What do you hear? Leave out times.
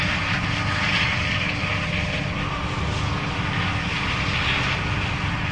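John Deere S660 combine harvester running under load while harvesting corn.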